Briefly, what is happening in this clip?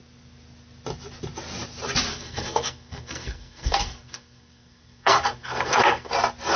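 Wood rubbing and scraping against wood, in irregular hand-made strokes.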